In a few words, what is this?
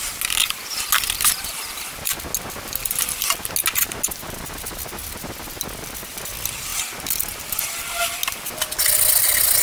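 clamp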